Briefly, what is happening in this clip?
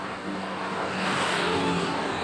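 Motorcycles passing on the street, their engines swelling and fading.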